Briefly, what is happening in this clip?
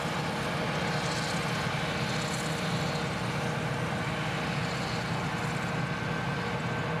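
Claas Jaguar 970 forage harvester's MAN V8 engine running steadily under load while chopping sorghum, a dense drone with several steady tones above it. The tractor hauling the trailer alongside adds its engine to the drone.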